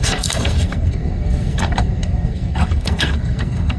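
A sheet of paper being handled, rustling with a few scattered crackles over a low steady hum.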